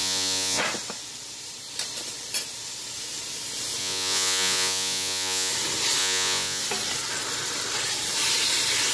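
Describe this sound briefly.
Meat sizzling in a stainless steel pot, seasoned with salt, black pepper and spices.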